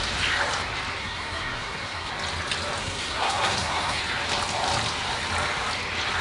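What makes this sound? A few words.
cat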